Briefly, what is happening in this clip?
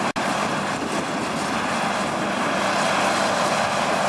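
John Deere combine harvester running while cutting grain: a steady engine drone mixed with the noise of the threshing machinery, with a couple of low hum tones.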